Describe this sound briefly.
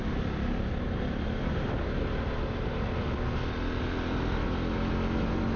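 Bajaj Pulsar NS200 single-cylinder motorcycle engine running under way, its pitch slowly rising and falling with the throttle, over a steady rush of noise.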